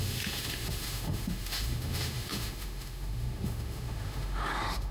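SUV engine running steadily under load, heard from inside the cab, as it tows a tree trunk out by a chain. Four sharp cracks and knocks sound over it in the first three seconds.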